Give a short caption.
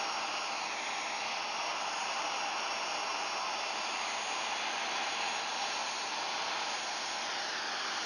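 Steady jet-turbine roar with a high whine that shifts in pitch a few times, from the parked Lockheed C-5B Galaxy.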